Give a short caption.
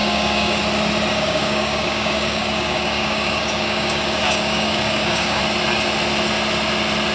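Komatsu PC160LC hydraulic excavator's diesel engine running steadily, a constant drone, as the machine lowers a slung concrete pipe.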